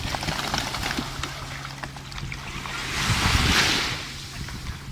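Small waves washing onto a sandy beach, one wash swelling and fading about three seconds in, with wind rumbling on the microphone.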